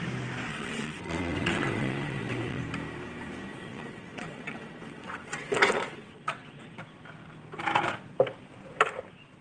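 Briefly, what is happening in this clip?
Handheld electric circular saw cutting through a bamboo pole.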